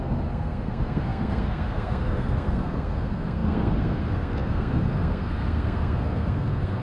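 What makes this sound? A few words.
wind noise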